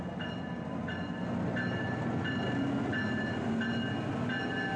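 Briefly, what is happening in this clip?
GO Transit commuter train hauled by an MPI MP40PH-3C diesel locomotive running at low speed.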